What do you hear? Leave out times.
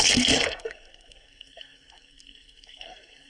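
Water sloshing and trickling.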